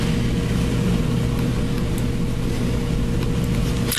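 Steady low hum with a faint, thin higher tone above it: background room noise with no distinct events.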